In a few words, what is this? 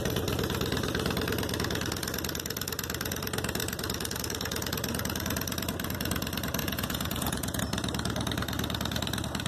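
engine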